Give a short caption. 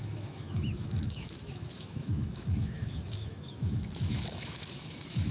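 Light rustling and patting as a cast net is handled and lifted on grass, over repeated low, irregular rumbles, with a few bird chirps.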